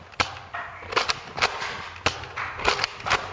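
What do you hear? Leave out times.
Nerf foam-dart blasters firing and darts striking cardboard boxes and walls: an irregular run of about ten sharp clicks and knocks, some in quick pairs.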